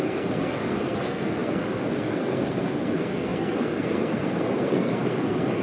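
Steady rushing of a river or mountain stream flowing, with a small bird giving short high double chirps about once a second.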